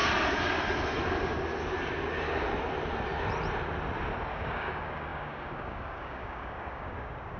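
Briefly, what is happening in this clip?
Jet airliner's engines passing by.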